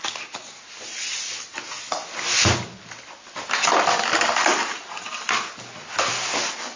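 Cardboard graphics-card box being opened and handled: repeated scraping and rustling of cardboard sliding against cardboard, with a dull knock a little under two and a half seconds in.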